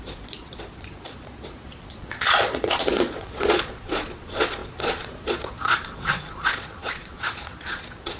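A crisp panipuri shell, filled with spicy water, crunching loudly as it is bitten whole about two and a half seconds in, followed by wet chewing crunches about two a second.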